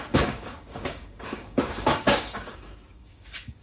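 Handling noises on a workbench: a few short knocks and clatters of objects being moved and set down, the loudest about two seconds in.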